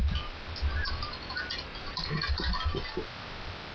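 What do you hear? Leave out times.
Typing on a computer keyboard.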